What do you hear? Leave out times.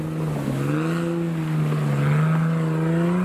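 Off-road 4x4 engine revving up and down again and again under load, its pitch rising and falling in waves.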